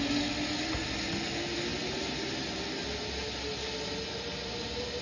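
Zipline trolley running down a steel cable: a steady whirring hiss with a thin whine that climbs slowly and evenly in pitch as the trolley gathers speed.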